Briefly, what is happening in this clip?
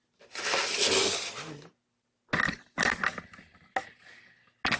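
Crackling and crinkling with scattered sharp clicks and knocks, the sound of objects being handled and moved about. It comes in short irregular bursts.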